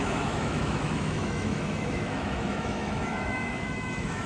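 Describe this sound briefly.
Emergency-vehicle two-tone siren, the French high-low alternating type, coming in over street traffic rumble, growing louder to a peak late on.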